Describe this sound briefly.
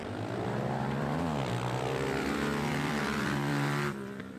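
Several dirt bikes racing on a dirt flat track, their engines revving up and down against each other.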